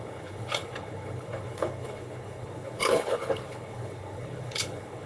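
Light clicks and knocks of a variable-frequency drive's plastic housing and circuit board being handled on a workbench: a few scattered taps, the loudest about two and a half seconds in.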